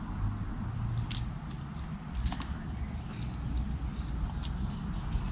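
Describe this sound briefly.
Scattered light clicks and ticks of a metal connector plug and its cable grip piece being handled and fitted together by hand.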